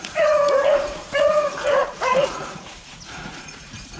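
Rabbit dogs baying on a rabbit's track: four or five drawn-out, pitched bays in the first two and a half seconds, then quieter.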